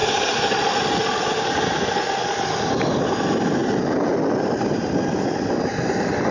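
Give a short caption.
Small model jet turbine in an RC Viperjet running with a high whine over a steady exhaust rush as the jet taxis.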